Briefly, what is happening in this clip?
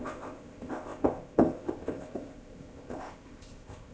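Chalk writing on a blackboard: a row of short, separate scratching strokes as a word is written out, over a faint steady hum.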